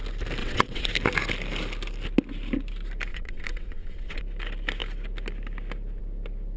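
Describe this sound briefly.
Handling noise from a small camera being fitted and adjusted inside a pickup cab.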